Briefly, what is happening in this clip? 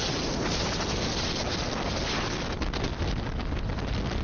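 Storm wind of about 70 knots blasting a phone's microphone.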